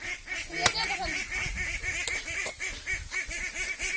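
Heavy knife chopping goat meat on a wooden log block: two sharp chops about three-quarters of a second apart. Behind them an animal calls rapidly and evenly, about five times a second.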